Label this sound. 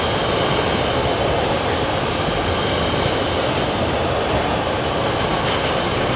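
freight train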